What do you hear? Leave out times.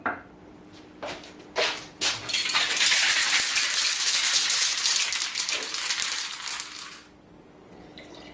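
A lathe running with an abrasive strip held against the spinning part.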